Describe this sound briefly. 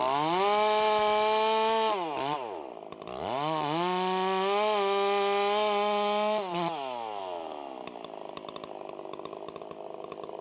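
Custom-ported Stihl MS660 two-stroke chainsaw with a 20-inch bar and 36RS chain cutting a semi-dry eucalyptus log.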